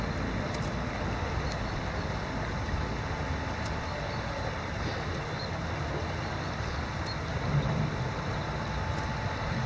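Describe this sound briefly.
Steady rush of a shallow river running over gravel, with wind rumbling on the microphone.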